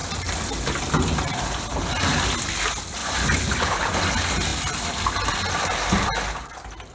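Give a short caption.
Husks of a fresh ear of waxy corn torn and pulled off the cob in short rips and crackles.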